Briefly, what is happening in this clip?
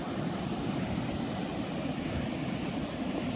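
Steady rushing roar of a waterfall, an even wash of falling water.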